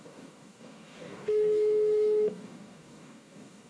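Telephone ringback tone heard by the caller while an outgoing call rings at the other end: one steady single-pitched tone about a second long, about one and a half seconds in, with the line quiet around it.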